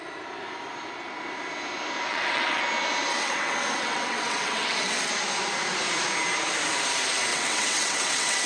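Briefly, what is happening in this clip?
Airbus A320-211's CFM56 turbofan engines on a low approach: a jet whine that grows steadily louder.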